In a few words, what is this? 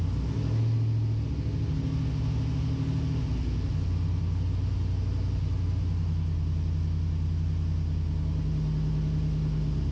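truck engine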